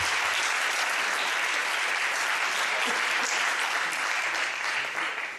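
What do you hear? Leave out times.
Audience applauding: a few scattered claps.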